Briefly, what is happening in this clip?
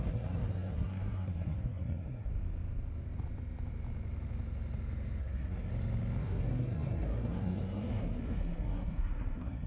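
Honda Africa Twin CRF1000's parallel-twin engine under way on track, its note rising in pitch under acceleration a few times in the first two-thirds.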